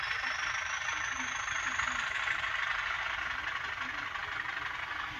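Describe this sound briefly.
Sound-decoder recording of an English Electric class 20 diesel engine, played through the small speaker of an N gauge Graham Farish class 20 model as it runs.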